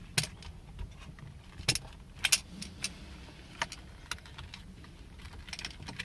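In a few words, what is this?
steering hub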